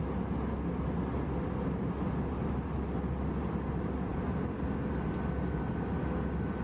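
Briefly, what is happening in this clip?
Steady cabin noise of an Airbus A321 in flight: a constant rush of engine and airflow noise, heaviest in the low range, with a few faint steady tones running through it.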